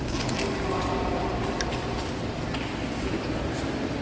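Steady low background rumble of room noise, with a few faint clicks.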